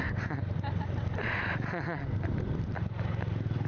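Motorcycle engine running steadily while riding along, picked up by a helmet-mounted camera.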